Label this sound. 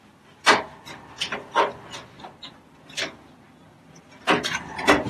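power supply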